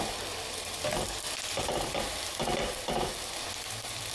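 Small pancakes sizzling in oil in a frying pan, with a spatula scraping and knocking against the pan several times as they are flipped and pressed.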